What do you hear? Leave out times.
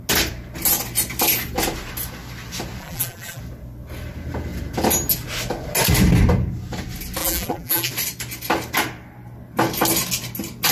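Metal clicks and rattles of a door's key lock and brass lever handle being worked by a child's hands.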